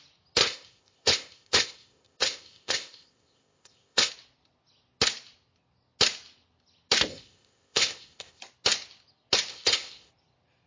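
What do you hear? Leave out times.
Green-gas blowback airsoft Glock 18C pistol firing.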